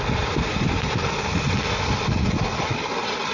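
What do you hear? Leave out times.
Outdoor propane wok burner running with a steady rushing hiss under a steel wok.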